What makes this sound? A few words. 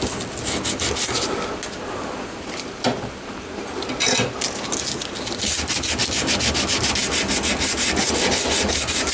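file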